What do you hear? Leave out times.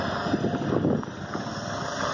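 Chevrolet Optra Magnum's engine idling steadily during an HHO carbon-cleaning service, hooked up to the decarbonizing machine that feeds hydrogen-oxygen gas into its intake.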